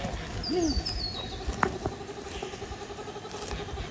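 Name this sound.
duck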